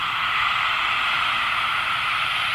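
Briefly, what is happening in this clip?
A woman's lion's breath (simhasana): one long, forceful exhale through a wide-open mouth with the tongue stuck out, a loud breathy hiss.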